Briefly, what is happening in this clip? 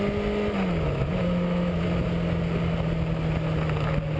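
Motorcycle engine heard from on board while riding.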